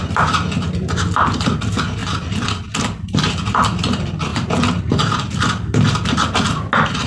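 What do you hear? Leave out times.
Stone-ground-style pestle (ulekan) knocking and scraping in a mortar (cobek) as garlic cloves are crushed into chilli paste.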